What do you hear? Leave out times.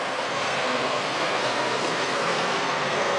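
A pack of hobby stock race cars racing on a dirt oval: a dense blend of many engines at speed, with pitches sweeping up and down as the cars pass.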